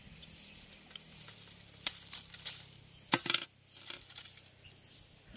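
Pliers snipping the steel binding wire tied around a foil-wrapped roasted fish: sharp metallic clicks, one about two seconds in and a stronger double click a second and a half later.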